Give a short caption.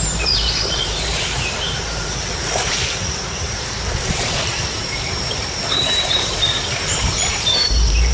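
Small wind-driven waves lapping and splashing on a pebble lake shore, with gusts of wind rumbling on the microphone. Birds chirp now and then, and a thin steady high tone runs underneath.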